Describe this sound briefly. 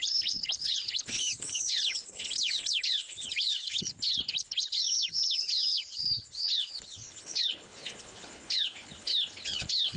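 Bar-winged prinia (ciblek) singing a fast, continuous run of high chirping notes, with short pauses between runs, while its wings flutter and thump in the cage.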